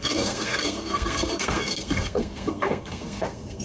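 Wooden spoon stirring milk in an enamel saucepan, with soft scraping and a few light knocks of the spoon against the pot.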